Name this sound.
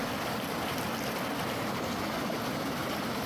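stream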